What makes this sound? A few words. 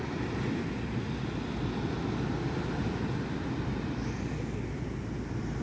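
surf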